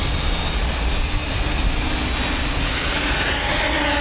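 DJI F550 hexacopter with six brushless motors and three-blade 8x4.5 propellers, flying close by: a steady whirring buzz with a high, even whine from the motors.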